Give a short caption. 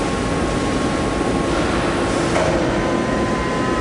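Steady machine noise from a CNC steel-beam processing line working on an H-beam: a dense hum with a few steady whining tones.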